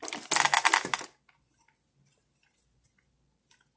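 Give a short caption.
Scattered light clicks and taps of a small hand tool and plastic RC car parts as the front bumper screws are worked out.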